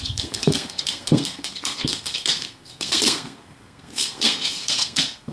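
A small dog whimpering in two short rising whines, with a few short breathy sounds later on.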